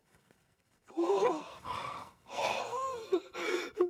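A man's loud, exaggerated wheezing gasps, a comic build-up to a sneeze, in several breathy vocal swells that bend up and down in pitch, starting about a second in.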